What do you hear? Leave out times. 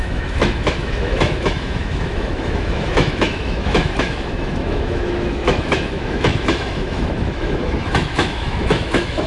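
Russian passenger coaches of a locomotive-hauled train rolling past at close range, their wheels clattering over rail joints with many sharp, irregular clicks over a steady rumble.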